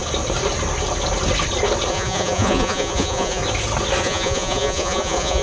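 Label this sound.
knife chopping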